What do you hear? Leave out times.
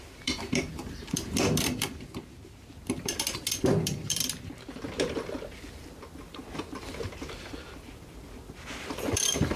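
Hand socket ratchet clicking in several separate runs of rapid clicks, as bolts on a motorcycle rear brake caliper are undone.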